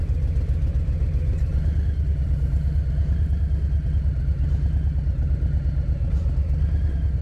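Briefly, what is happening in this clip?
Harley-Davidson Softail Low Rider's Milwaukee-Eight V-twin engine running loud and steady at idle, with an even pulsing beat and no revving.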